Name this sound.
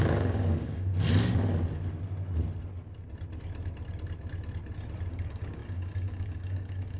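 car engine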